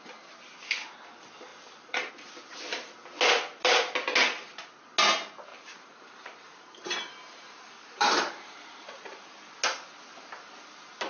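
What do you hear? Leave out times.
Kitchen clatter: a knife knocking on a plastic cutting board while vegetables are chopped, with clinks of dishes and utensils.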